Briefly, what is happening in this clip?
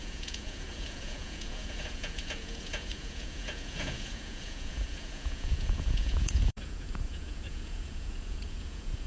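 Wind rumbling on the microphone, with scattered faint clicks and knocks.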